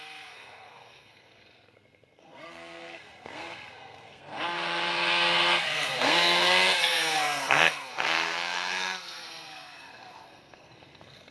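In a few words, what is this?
RC car engine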